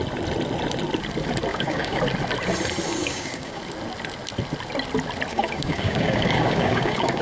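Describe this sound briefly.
Scuba diver breathing through a regulator, heard underwater.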